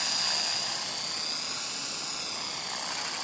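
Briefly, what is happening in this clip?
Align T-Rex electric RC helicopter in flight: the high whine of its electric motor and drive with the whir of the rotor, rising and falling in pitch as the throttle and rotor load change.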